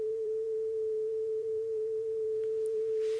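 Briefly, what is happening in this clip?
Steady 440 Hz sine tone from an online tone generator, one unbroken pure pitch.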